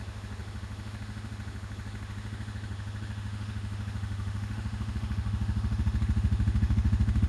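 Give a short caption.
GY6 150cc four-stroke single-cylinder engine on an ATV idling steadily.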